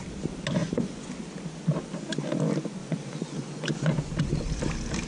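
Bow-mounted electric trolling motor running at low speed with a faint buzz. Scattered short clicks and knocks are heard throughout.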